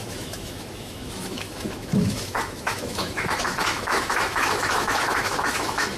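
A dull thump, then a small group of people clapping, irregular and getting denser toward the end.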